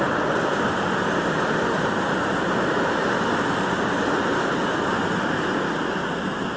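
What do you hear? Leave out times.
Freight train of covered grain hopper wagons rolling past.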